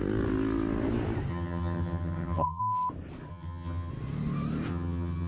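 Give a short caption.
Motorcycle engines running while riding dirt roads, heard from the bikes' onboard cameras.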